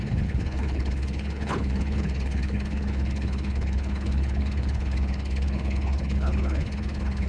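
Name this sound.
excavator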